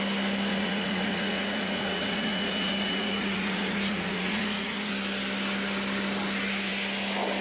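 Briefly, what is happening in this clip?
Pressure washer running with a steady hum, its water jet hissing against paving stones.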